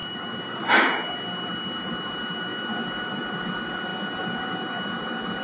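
Vibratory stress relief exciter motor running at about 2,800 rpm as it is slowly brought up in speed, a steady mechanical whir. A brief burst of noise sounds about half a second in.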